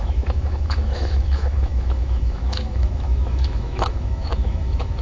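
Close-miked eating sounds: a sharp bite right at the start, then scattered crunches and small mouth clicks of chewing over a steady low hum.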